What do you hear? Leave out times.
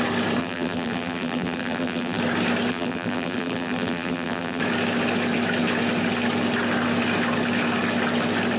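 Battered chicken wings deep-frying in hot peanut oil in a stainless steel pot: a steady bubbling sizzle and crackle. A few sharp clicks of wooden chopsticks against the pot as the wings are turned.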